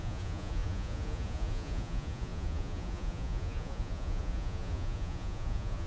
Cut Throat Lane, County Durham, UK - Underneath Sycamore Tree on Cut Throat Lane
Recording stood underneath large Sycamore Tree on Cut Throat Lane in County Durham. Wood Pigeon, Crows, insects and wind in leaves. Sounds of farm nearby. Recorded using Sony PCM-M10